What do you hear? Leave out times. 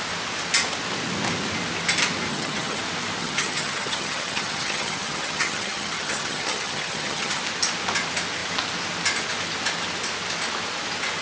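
Steady rain shower hissing, with frequent sharp drops tapping on a nearby surface.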